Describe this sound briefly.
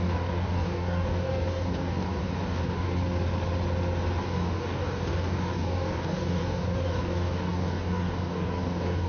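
Kubota DC-105X combine harvester's diesel engine and threshing machinery running steadily under load as it cuts and threshes lodged rice.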